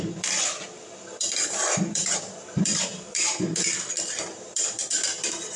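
A spatula stirring cauliflower florets in gravy in a kadai: a string of irregular scrapes and clinks of the spatula against the pan, about one every half second.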